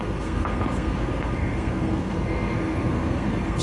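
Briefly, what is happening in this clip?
Steady low outdoor background rumble.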